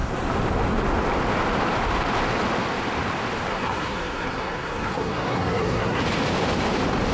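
Ocean surf: a steady wash of waves that swells about half a second in, eases off around the middle and builds again near the end.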